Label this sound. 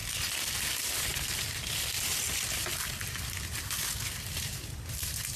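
dry leaves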